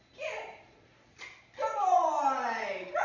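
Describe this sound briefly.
A dog vocalising.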